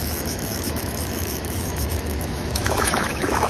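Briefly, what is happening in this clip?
Steady low outdoor rumble.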